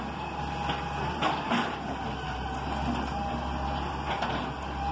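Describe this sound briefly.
Hitachi EX200 hydraulic excavator's diesel engine running steadily as its bucket knocks down a brick and concrete house, with repeated crashes and clatters of falling masonry and rubble.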